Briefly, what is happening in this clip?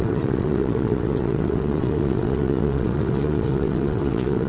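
Steady cabin noise of an Airbus A220-300 in flight, heard from a window seat near the back: its Pratt & Whitney PW1000G geared turbofans and the rushing air make an even, low rumble.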